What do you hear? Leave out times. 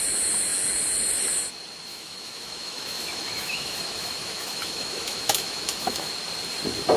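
Steady high-pitched drone of insects in surrounding vegetation.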